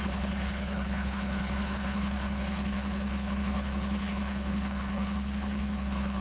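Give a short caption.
Caterpillar 966G wheel loader's diesel engine running.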